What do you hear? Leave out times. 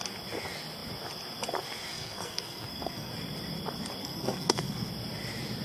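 Steady high-pitched chorus of late-summer insects, such as crickets, in the woods, with scattered light clicks and crackles in dry leaf litter.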